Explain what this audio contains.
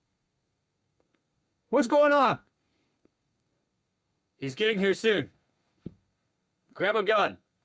Sound effects > Human sounds and actions
Henchman #1 Voice Lines
Send us what you use it in! We'd love to see your work. Check it out here!